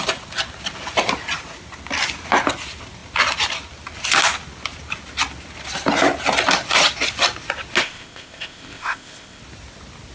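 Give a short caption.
Cardstock being handled and folded by hand.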